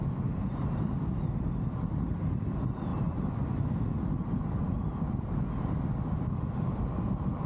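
A car driving steadily along a road: a continuous low rumble of engine and tyre noise with some wind noise.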